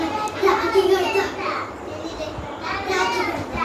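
Young children's voices, talking and playing.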